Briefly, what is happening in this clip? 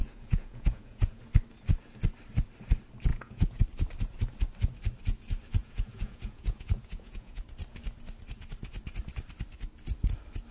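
Fast hand sounds close to a microphone.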